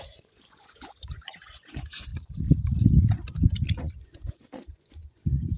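Water dripping and trickling from a wet nylon cast net as it is lowered onto mud and handled, with dull low bumps from the handling from about two seconds in.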